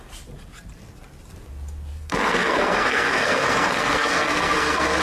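Personal single-serve blender switched on about two seconds in, its motor running steadily as it purees cooked fruit pieces.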